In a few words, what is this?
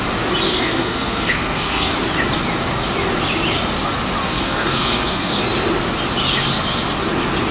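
background noise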